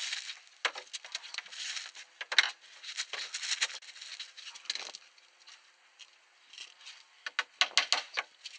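Roofing felt rustling and scraping as the roll is pushed out over the roof boards, followed by quick clusters of sharp hammer strikes as the felt is nailed down.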